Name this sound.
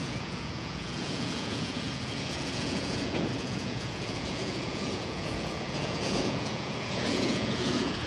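truck engine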